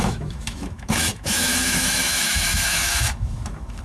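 A cordless drill/driver runs in a short burst about a second in, then runs steadily for about two seconds and stops abruptly, working on a wooden trellis panel that has to come off. A loud burst right at the start may be the drill or the end of a word.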